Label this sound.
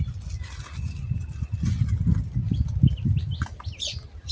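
bird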